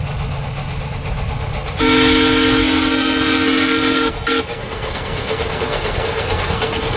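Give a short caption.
A 16-inch gauge live steam locomotive runs along the track pulling a train of passenger cars.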